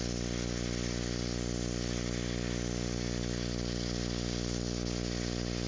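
Steady electrical hum with even overtones under the crackling hiss of a 7018 low-hydrogen stick-welding electrode arc burning in the overhead position.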